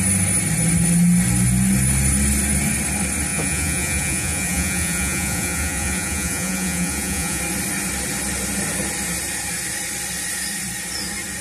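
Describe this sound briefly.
O gauge model steam locomotives running slowly on the layout, with a steady mechanical whir and the rumble of wheels on the rails.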